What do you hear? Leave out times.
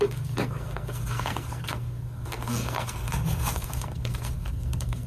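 Paper planner pages and sticker sheets being handled.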